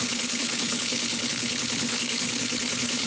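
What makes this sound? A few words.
teleprinter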